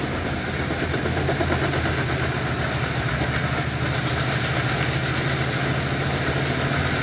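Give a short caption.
Fendt 942 Vario tractor's engine running steadily under load while it drives a wood chipper, heard close beside the tractor.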